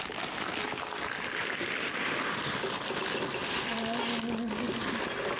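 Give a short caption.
A paper candy bag crinkling as it is shaken and upended, with loose wrapped candies pouring out and clinking into a ceramic bowl.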